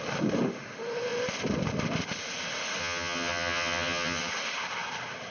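Jet engine of a jet-powered golf cart running at full power as the cart speeds past: a loud rushing roar that swells to a peak and then fades, with a high whine that drops in pitch near the end as it goes by.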